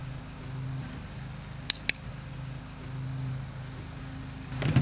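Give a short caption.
A low, steady mechanical hum, like a motor running, that swells and fades slightly.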